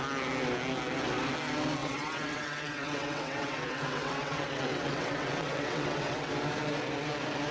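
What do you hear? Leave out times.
A pack of 270 micro sprint cars racing on a dirt oval, their single-cylinder motorcycle engines running hard at high revs together, the pitch rising and falling as the cars go around the track.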